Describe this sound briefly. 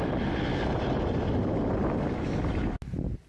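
Wind rushing over the microphone while riding a small 50 cc motorbike, its engine running underneath.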